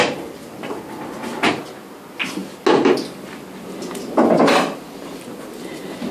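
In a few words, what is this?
knocks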